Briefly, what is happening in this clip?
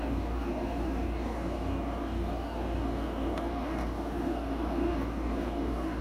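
Screwdriver turning screws out of the sheet-metal bottom panel of a security DVR.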